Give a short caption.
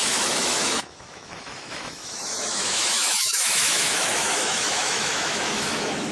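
Carrier-based fighter jet engines passing close during approaches and landings.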